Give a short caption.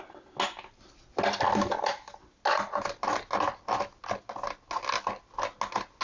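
Screwdriver turning a nylon toilet-seat bolt in its plastic hinge: scattered clicks and scrapes.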